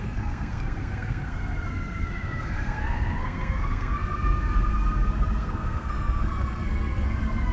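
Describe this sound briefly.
Emergency vehicle siren in a slow wail: the pitch climbs quickly.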